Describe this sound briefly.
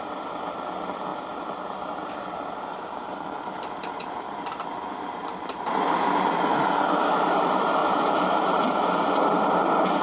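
Radio Shack 12-795 multiband receiver's speaker hissing with static as it is tuned between stations.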